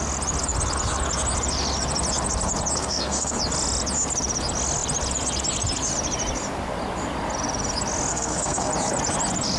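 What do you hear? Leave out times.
Insects chirping in the meadow grass: rapid high-pitched trills repeated in short runs, one after another.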